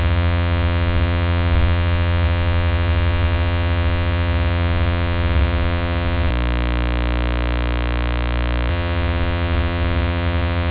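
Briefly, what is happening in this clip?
Steady electrical mains hum and buzz, a low drone with a stack of fixed overtones, holding at one level with no other sound.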